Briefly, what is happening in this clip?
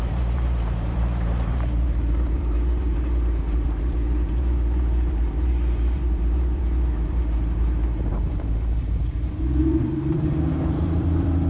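1975 Jeep CJ5's engine running as the Jeep drives along a gravel trail, its note stepping up and down several times as it climbs and settles.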